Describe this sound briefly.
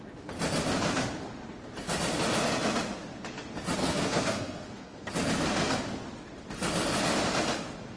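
Double-stack container freight train passing close by, its wheels clattering on the rails in a steady rhythm.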